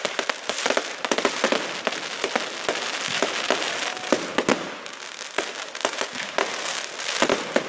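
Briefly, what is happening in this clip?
A barrage of category 2 and 3 aerial fireworks.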